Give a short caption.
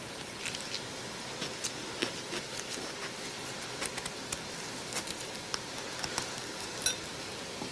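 Knife cutting through eggplants on a wooden cutting board: scattered small clicks and taps.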